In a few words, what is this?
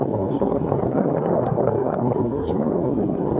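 wind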